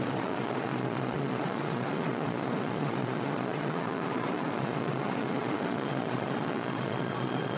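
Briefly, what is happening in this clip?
LA Metro light-rail train running in an underground subway section, a steady rumble of wheels on rail with a low hum.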